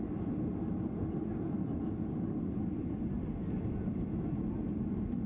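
Steady, loud rumble of a Boeing 737-800's CFM56 jet engines and airframe heard from inside the passenger cabin.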